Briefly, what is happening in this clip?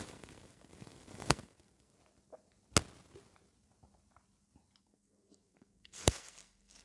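Chalk crunched between the teeth and chewed close to a lapel microphone: sharp crunching bites and chewing in irregular bursts.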